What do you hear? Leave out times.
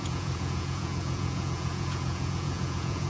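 Fishing boat's engine running steadily, a constant low drone. Late on, a short cluster of knocks and clatters rises above it.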